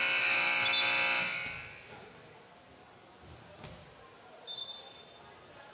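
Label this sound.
scoreboard horn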